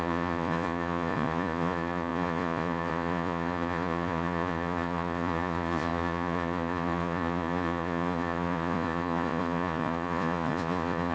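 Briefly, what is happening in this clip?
Steady engine and airflow noise inside a jet airliner's cabin in flight, from the turbofan engine outside the window, with several steady humming tones in it.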